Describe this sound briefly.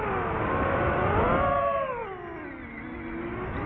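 DJI FPV drone's motors and propellers whining, the pitch sliding down and up with the throttle.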